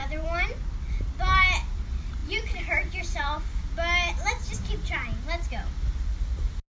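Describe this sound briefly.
A young girl talking in short phrases.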